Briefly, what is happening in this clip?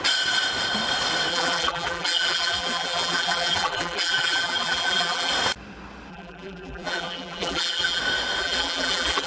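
Automatic bottle labelling machine running.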